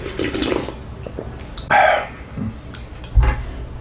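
Broth slurped from a wooden spoon, then a short, loud throat sound about two seconds in as the hot, spicy ramen soup goes down. A low knock follows near the end.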